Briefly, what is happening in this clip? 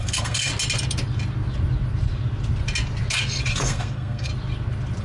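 A metal tape measure and marker handled against a truck's steel exhaust pipe while the cut line is measured and marked.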